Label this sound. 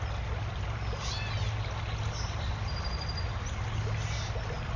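outdoor ambience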